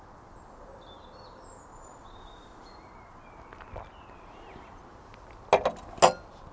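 Small birds chirping faintly in the background, then near the end a few sharp glass clinks, with one louder clink just after, as two stemmed beer glasses knock together and onto a glass-topped table.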